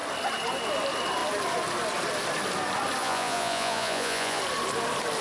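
Swimmers splashing as they race backstroke, a steady wash of water noise, with spectators' indistinct shouts and calls over it.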